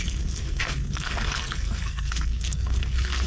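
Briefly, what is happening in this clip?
Water splashing and pouring in irregular bursts, as water is worked by hand in a shallow pond, with a steady low hum underneath.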